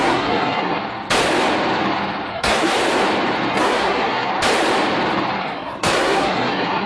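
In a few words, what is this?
rifle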